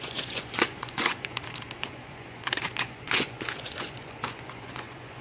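Crinkling of clear plastic packaging on packs of paper-flower and gear craft embellishments as they are handled and set on a table: a run of short crackles and light taps that stops near the end.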